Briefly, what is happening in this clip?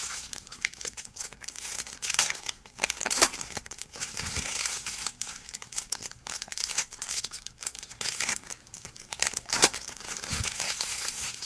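Foil wrappers of Panini Prizm baseball card packs crinkling and crackling in the hands as packs are opened and cards handled.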